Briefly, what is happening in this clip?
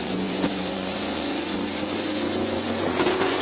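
Chevrolet Silverado's 5.3L V8 with an Edelbrock E-Force supercharger making a pull on a chassis dyno.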